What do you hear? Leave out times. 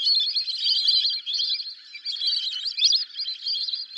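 Many lesser whistling ducks calling in high, overlapping whistles.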